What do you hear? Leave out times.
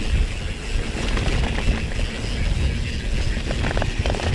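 Mountain bike being ridden along a sandy dirt trail: a steady low rumble of tyres and wind on the microphone, with frequent small rattles and clicks from the bike.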